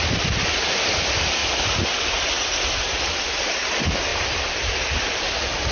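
Steady outdoor rushing hiss of wind and flowing canal water. Wind buffets the microphone, giving a few low thumps every second or two.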